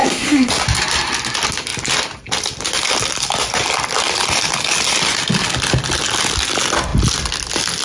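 Toy packaging being unwrapped by hand, crinkling and rustling continuously with sharp crackles.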